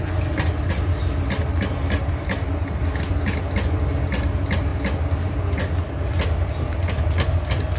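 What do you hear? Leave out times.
A ginger tabby cat lapping water from a plastic tub.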